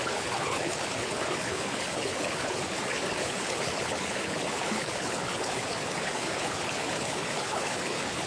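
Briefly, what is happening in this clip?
Steady rushing and trickling of a small forest stream flowing over rocks, with a few faint ticks.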